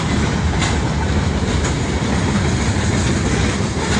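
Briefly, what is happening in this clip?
Freight train cars (covered hoppers and a refrigerated boxcar) rolling past close by: a steady rumble of steel wheels on rail, with the wheels clacking over rail joints.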